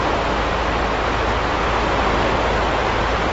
杉福生態園區, Hsiao Liouciou Island - the waves
Waterfront Park, sound of the waves
Zoom H2n MS +XY
Pingtung County, Liuqiu Township, 肚仔坪路2號, November 2014